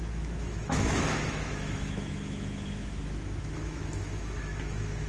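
Suzuki Swift hatchback's tailgate slammed shut once, about a second in, a single loud thud with a short ring, over a steady low hum.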